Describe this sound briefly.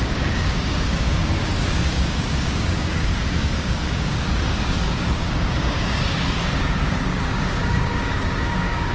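Steady city street traffic noise.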